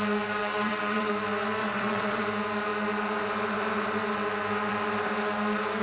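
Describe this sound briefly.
Multirotor drone's electric motors and propellers humming steadily close to the onboard camera.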